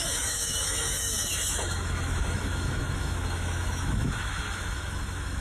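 Gentec GE970 hydraulic plate compactor vibrating a wooden pile down, a high-pitched shrill that stops about one and a half seconds in. A steady low engine rumble runs underneath.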